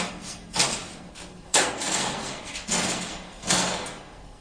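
Stainless steel shelves of a round tripper linen cart being folded down into a front wall: about five metal clanks and rattles, the sharpest a little under two seconds in.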